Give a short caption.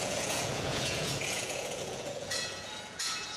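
Lisbon street funicular car (Ascensor do Lavra) rolling away up its steep track, its noise fading.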